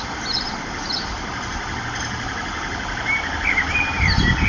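Small birds chirping in short high calls over a steady low background hum. Near the end, a loud, uneven low rumble swells up.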